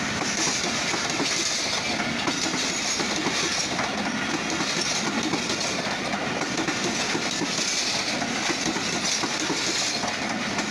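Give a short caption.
Passenger train coaches running past at speed close to the track: a steady loud rush of wheel-on-rail noise with a regular clickety-clack as the wheels cross the rail joints.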